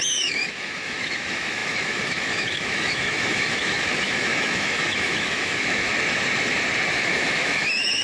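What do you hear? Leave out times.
Steady running noise from a motorcycle riding along an asphalt road, engine and wind mixed together, with a strong constant whine. A few short, high, warbling whistles rise and fall over it.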